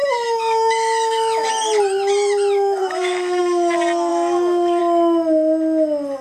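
Black Labrador howling: one long howl that rises at the start, then slowly sinks in pitch and stops near the end.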